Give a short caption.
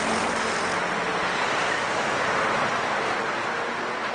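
Steady city road traffic noise beside a tram and rail line.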